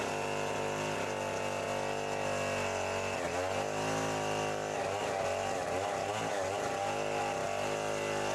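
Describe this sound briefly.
Two-stroke gasoline chainsaw running at high throttle while ripping lengthwise through a mahogany plank. Its engine note drops and recovers several times as the cut loads it.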